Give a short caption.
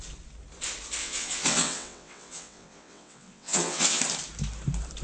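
Rustling, knocks and low thumps of a player moving with gear close to a body-worn microphone.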